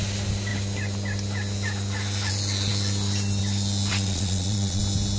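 Electric water pump humming steadily as it pumps water out onto the garden. About half a second in, a bird gives a quick run of short chirps.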